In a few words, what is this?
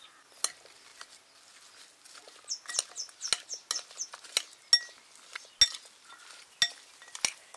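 spoon and bowl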